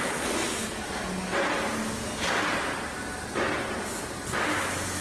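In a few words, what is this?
knocks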